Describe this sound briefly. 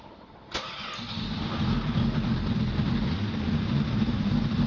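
Chrysler 225 slant-six carbureted engine in a 1981 Dodge D150 starting up, fresh from a new intake/exhaust manifold gasket: a few light clicks and knocks.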